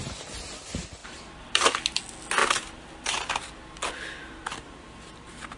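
Footsteps crunching through deep fresh snow, about seven crunches less than a second apart, starting about two seconds in.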